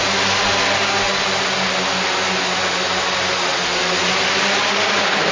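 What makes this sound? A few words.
drone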